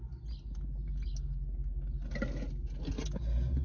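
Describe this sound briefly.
A person drinking in long swallows from a tumbler, faint gulps and clicks, over the low steady hum of a car's idling engine.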